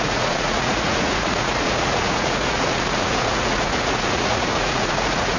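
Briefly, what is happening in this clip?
Loud, steady wind rush on the microphone of a camera riding on a motorcycle at motorway speed, with no engine note standing out.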